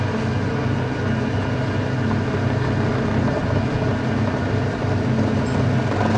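Hydraulic oil press machine running, its electric motor and hydraulic pump giving a steady low hum with a noisy whir over it.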